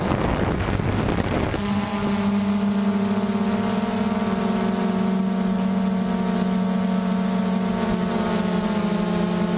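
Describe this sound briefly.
DJI Phantom 1 quadcopter's electric motors and propellers whining steadily, as heard by the camera on board.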